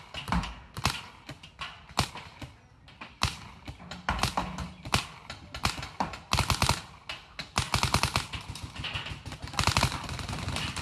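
Paintball markers firing: single pops scattered between quick strings of shots, with the fastest ripple about two-thirds of the way through.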